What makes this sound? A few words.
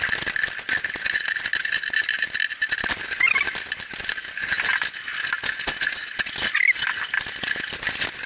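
cable rattle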